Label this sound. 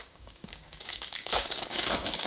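card pack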